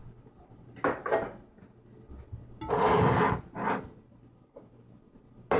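Handling noise close to the microphone as things are picked up and set down: a few sharp knocks and clatters, with a longer rustling scrape in the middle.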